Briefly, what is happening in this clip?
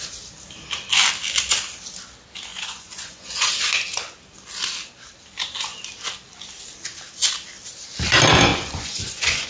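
Small knife cutting and scraping the white ribs out of red bell pepper halves on a wooden cutting board.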